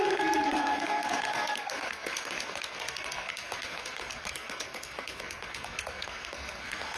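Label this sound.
audience applause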